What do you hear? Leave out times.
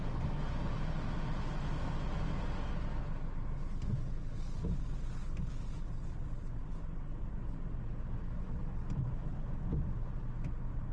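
Steady driving noise of a 2020 Seat Ibiza 1.0 TSI, heard from inside the cabin: the small three-cylinder turbo petrol engine humming under a low rumble of road noise.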